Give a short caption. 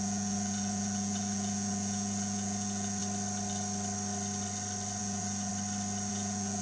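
Homemade fusor's vacuum pump and high-voltage supply running.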